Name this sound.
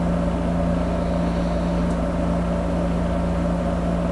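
drone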